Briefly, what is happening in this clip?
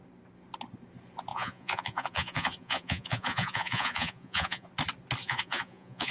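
Typing on a computer keyboard.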